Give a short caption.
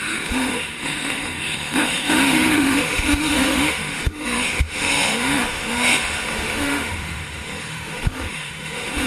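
KTM motocross bike's engine revving hard and easing off again and again as it is raced round a dirt track, with wind rushing over the helmet-mounted microphone and a few sharp knocks from the bumps.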